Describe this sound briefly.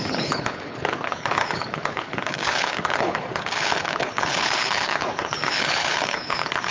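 A consumer fireworks finale: a continuous barrage of bangs and crackling, with heavier booms now and then.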